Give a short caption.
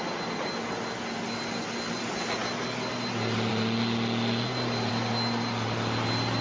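Several robot vacuum cleaners, including iRobot Roombas, running at once on carpet: a steady combined whir of suction fans and brushes, with a constant high-pitched whine over it and a low hum that swells and fades as the robots move about.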